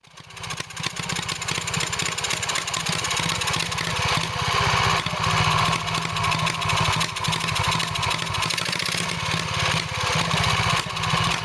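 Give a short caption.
1934 Villiers WX11 WBH 2.5 hp, 343cc two-stroke single-cylinder stationary engine running steadily under its centrifugal governor, with a rapid, even exhaust beat.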